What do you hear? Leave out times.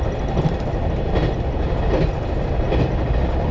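KiHa 187 series diesel railcar running along the line: the low drone of its diesel engine with irregular clicks and clatter of the wheels over rail joints.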